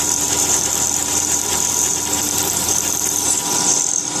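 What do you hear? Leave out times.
CNC milling machine cutting an aluminum part with coolant running.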